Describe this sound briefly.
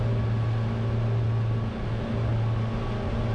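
Twin Yamaha F200 outboard motors running at cruising speed, a steady low engine hum over water rushing past the hull and wind on the microphone.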